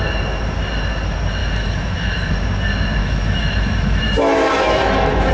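Diesel freight train rumbling steadily as it draws near, slowly growing louder. About four seconds in, the lead Norfolk Southern SD70IAC locomotive sounds a long air-horn blast.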